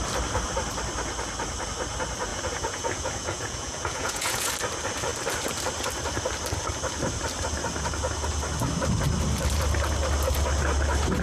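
Dogs panting, faint and steady, with small scattered clicks and one brief scratchy rustle about four and a half seconds in.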